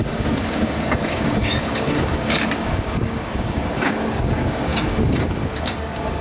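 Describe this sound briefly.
2015 Volvo EC300EL crawler excavator running, its diesel engine and hydraulics working steadily.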